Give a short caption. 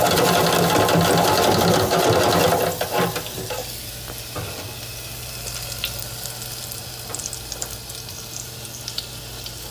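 Countertop fryer running with a steady hum while breaded green tomato slices cook.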